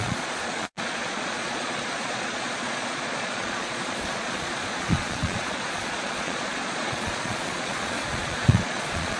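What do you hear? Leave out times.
Small waterfall plunging into a rock pool: a steady, even rush of falling water.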